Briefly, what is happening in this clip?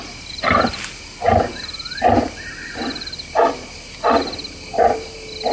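African lion roaring.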